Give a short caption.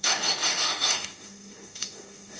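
A metal serving spoon knocking and scraping on plates and food containers.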